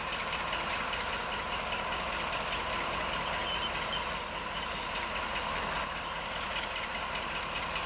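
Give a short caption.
Class 35 Hymek diesel-hydraulic locomotive's Maybach V16 engine running loud and steady under power as it hauls a train of coaches slowly forward.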